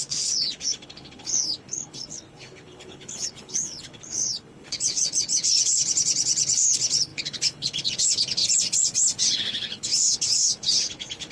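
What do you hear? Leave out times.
Male sunbird (sogon) singing long, rapid runs of high-pitched chirps and trills, with short pauses between bursts.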